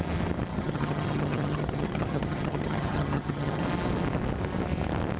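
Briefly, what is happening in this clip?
DJI Phantom 2 quadcopter's propellers and brushless motors buzzing steadily in flight, picked up by the GoPro riding on the drone, with wind rushing over its microphone.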